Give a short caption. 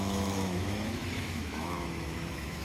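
Pack of stripped-down street cars racing on a dirt oval, several engines revving up and falling off as they pass through the turns, loud and continuous.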